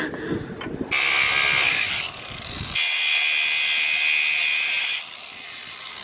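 Angle grinder with a cutoff disc cutting into steel anchor chain: a short run about a second in, then a longer run of about two seconds that stops near the end, each a loud steady whine with grinding.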